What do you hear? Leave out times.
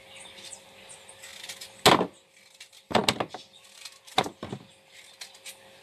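Knife cutting peeled raw potatoes into cubes: a series of separate sharp cuts and knocks.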